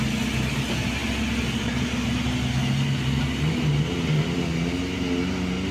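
Diesel engine of a light truck loaded with logs, pulling away under load. It runs steadily, then rises in pitch from about four and a half seconds in as the engine revs up.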